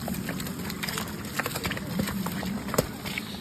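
Ponies' hooves clopping irregularly on a wet, rocky track at a walk, heard from the saddle, with a steady low rumble underneath.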